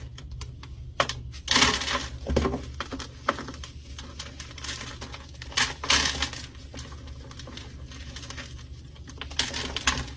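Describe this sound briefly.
Hands crushing and crumbling a dried block of baking soda and gym chalk with a dry cornstarch crust: irregular crunches and crackles as chalky chunks break, with softer crumbling and rustling between.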